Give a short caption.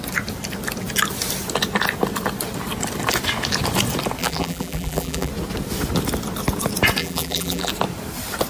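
Pembroke Welsh corgi puppy chewing and biting pieces of fruit taken from a wooden pick: a faint, irregular run of small mouth clicks and smacks.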